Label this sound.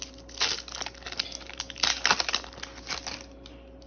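booster pack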